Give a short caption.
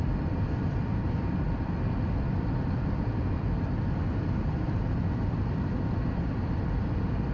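Steady cabin noise of a jet airliner descending on approach: a deep, even rumble of airflow and engines, with a faint steady whine of several tones from the engines.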